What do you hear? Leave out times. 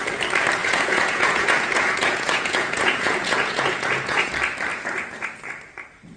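Audience applauding in a hall.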